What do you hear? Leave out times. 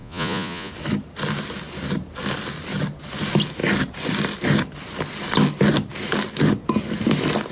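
Hands pressing and squeezing slime, making a dense run of crackling pops and crinkles.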